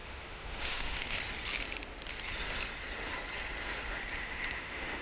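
Spinning reel being worked: a dense run of rapid clicking and whirring about half a second in, then lighter ticks at fairly even spacing.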